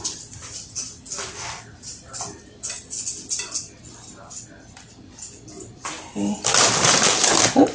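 Knife chopping broccoli into fine crumbs on a cutting board: a few scattered cuts and scrapes, a quiet stretch, then about a second and a half of fast, dense chopping near the end.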